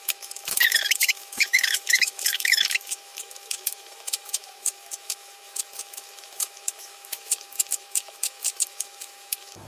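Kitchen knife cutting cherry tomatoes on a wooden chopping board. For the first few seconds there is scratchy scraping and cutting, then a run of quick, uneven taps of the blade on the board.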